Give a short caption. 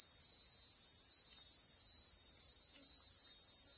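Dense insect chorus.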